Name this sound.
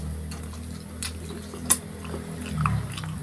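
rooster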